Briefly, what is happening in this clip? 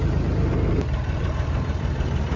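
Old 4-tonne site dumper's diesel engine running as it is driven, freshly started after standing unused for a while.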